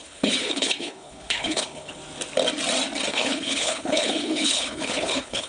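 Sliced onions frying in hot oil, sizzling and rustling in uneven bursts as a slotted metal spoon stirs them around a large metal pot.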